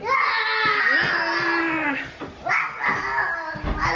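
Baby fussing: one long, drawn-out whining cry of about two seconds, then a few shorter cries near the end.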